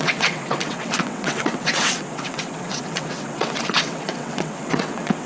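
Tennis ball knocks during a rally on a hard court: rackets hitting the ball and the ball bouncing, mixed with footsteps. The knocks are spread out, and the two loudest come close together about five seconds in.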